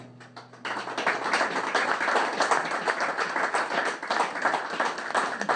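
The last acoustic guitar chord fades out, then a small audience starts clapping about half a second in. The clapping stops abruptly near the end.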